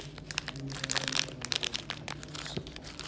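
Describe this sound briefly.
A foil-lined plastic cookie wrapper crinkling and crackling as it is torn open by hand and the cookie is worked out of it, in a dense, irregular run of crackles.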